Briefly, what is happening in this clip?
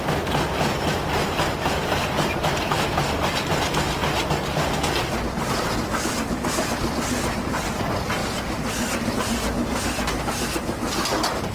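Narrow-gauge clay wagons rattling and clattering along the track while riding on board, wheels clicking rapidly over the rail joints.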